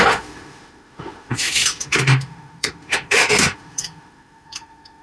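A few scattered, irregular clicks and short noise bursts close to the microphone, over a faint steady tone.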